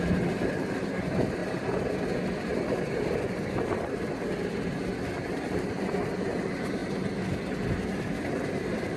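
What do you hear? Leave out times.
Cab noise of a Toyota Land Cruiser 80 series (FZJ80) driving on a paved road: steady tyre rumble and wind rush through an open side window, with the inline-six engine running underneath.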